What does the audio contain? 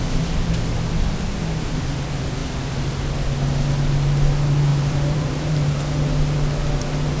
Soundscapes > Urban
Autumn in the Woods in Cumberland, KY - distant boat traffic on the lake.